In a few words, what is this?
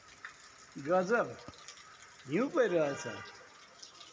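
voice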